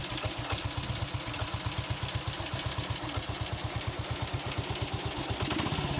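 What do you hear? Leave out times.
1934 Triumph 5/1 550cc single-cylinder motorcycle engine idling with an even, steady beat.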